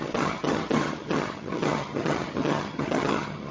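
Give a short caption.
A 168-shot compound firework cake firing.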